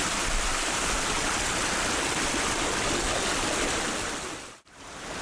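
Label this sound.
stream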